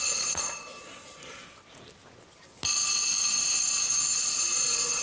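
Telephone bell ringing in two rings: the first stops about half a second in with a sharp click, and after a gap of about two seconds a second ring runs for about two and a half seconds.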